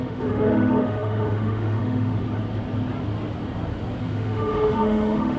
Paulus Kirche, Hamm, Germany - in front of the church walking in...
just before the concert performance of Cota Youth Choir in front of the city church, the walking in….
all tracks archived at